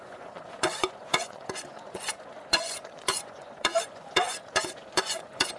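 A metal spoon clinking and knocking against a white enamel plate, more than a dozen sharp clinks two or three a second, as greens are scraped off into the pot. A steady hiss from the simmering pot runs underneath.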